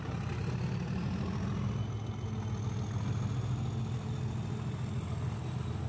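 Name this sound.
diesel locomotive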